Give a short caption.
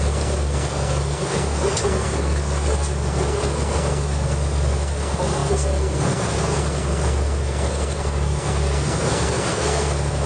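Motorboat engine running at a steady cruising drone, with the rush of its wake water along the hull.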